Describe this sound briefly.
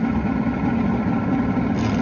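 V6 outboard motor on a Boston Whaler Outrage running underway, a steady low drone.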